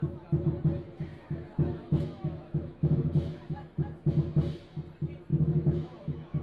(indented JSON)
{
  "title": "拱天宮, 苗栗縣通霄鎮 - In the square of the temple",
  "date": "2017-03-09 10:30:00",
  "description": "In the square of the temple",
  "latitude": "24.57",
  "longitude": "120.71",
  "altitude": "6",
  "timezone": "Asia/Taipei"
}